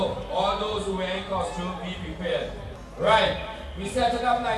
… we are in a court yard at Notting Hill Gate… it’s Carnival Monday…! The place here is home of Yaa Asentewaa Arts Club… I’ve been here for hours… witnessing with growing excitement what I remember from Rio de Janeiro as “concentracao”… the “moment” just before the march… (that “moment” can take hours… and indeed the build-up of “concentracao” takes weeks and months…!)… so here just the last 14 odd minutes…
… it’s a special one though… listen, the order of characters and groups tells a history…”condensed”…
(…I’m linking these recordings to the map… 9 years past… in honour of Carnival and, of Claudia Jones, the “mother of Carnival” …!)
27 August 2006, 13:33